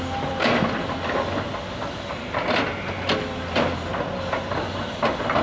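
Komatsu PC200 hydraulic excavator working a rubble pile: its steel bucket knocks and scrapes against chunks of broken demolition rubble in sharp, irregular clanks, several close together near the end, over the machine's steady engine hum and a faint steady whine.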